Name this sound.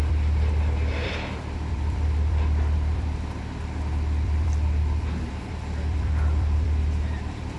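ship engine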